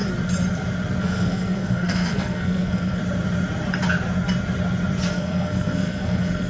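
Several light clinks of utensils against dishes while eating, over a steady low hum.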